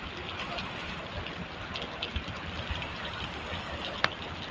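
Heavy rain pouring onto wet asphalt: a steady hiss with scattered small drop ticks. One sharp tap comes about three-quarters of the way through.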